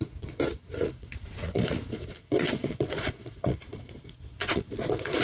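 Steel tweezers and small watch-movement parts clinking against a glass jar of benzene as the parts are dropped in for cleaning: a string of irregular light clicks and clinks, the sharpest about two seconds in.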